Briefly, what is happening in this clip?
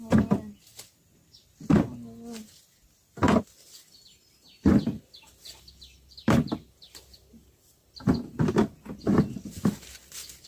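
A blade chopping sugarcane stalks.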